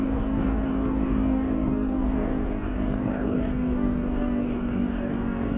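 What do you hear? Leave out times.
Motorcycle engine heard from the rider's seat.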